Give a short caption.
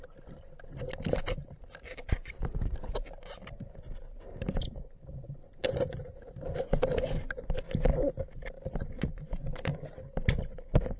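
Underwater sound picked up by a diver's camera while swimming: water rushing and gurgling around the camera, with many scattered sharp clicks and knocks and a faint steady hum underneath.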